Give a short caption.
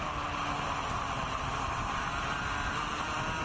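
Racing kart's Vortex ROK GP 125cc two-stroke engine at racing speed, heard from on board.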